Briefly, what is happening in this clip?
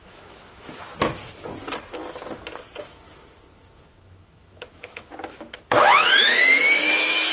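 Electric miter saw.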